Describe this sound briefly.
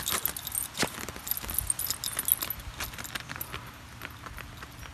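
Metal tags on a small dog's collar jingling in scattered bursts as it moves about, mixed with knocks and rustling from close handling.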